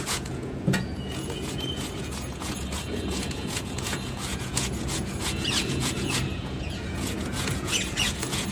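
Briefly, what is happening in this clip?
Carrots being grated by hand on a grater.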